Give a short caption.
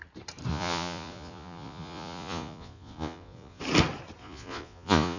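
Seed being loaded into a row-crop planter's hoppers.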